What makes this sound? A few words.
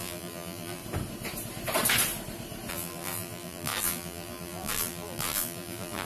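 staple gun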